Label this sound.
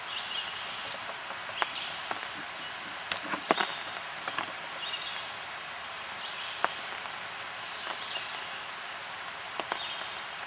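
bird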